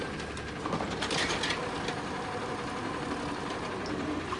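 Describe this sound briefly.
Natural-gas Peterbilt 320 automated side-loader garbage truck running, its engine a steady low hum. A few whining pitch glides come from the truck, and about eight sharp bangs and hisses come as the arm grabs, lifts and dumps the carts.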